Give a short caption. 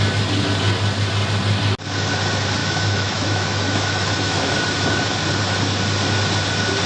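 Peanut-shelling machine driven by an electric motor, running steadily.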